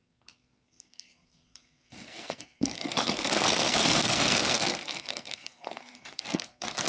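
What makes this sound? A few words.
plastic packaging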